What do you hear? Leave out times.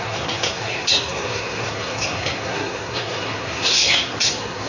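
A flock of budgerigars chirping and chattering.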